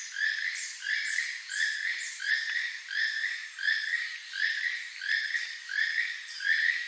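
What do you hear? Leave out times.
Keel-billed toucan calling.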